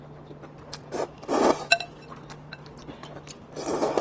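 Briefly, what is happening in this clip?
Wooden chopsticks knocking, clinking and scraping against a ceramic soup bowl as food is picked out.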